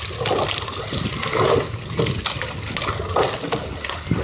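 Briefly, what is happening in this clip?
Rowing eight moving along the water, oars dipping and sloshing, with scattered light knocks and faint voices.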